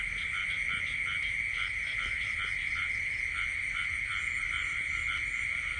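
Frogs calling in a night chorus: short calls repeated about three times a second over a steady high drone.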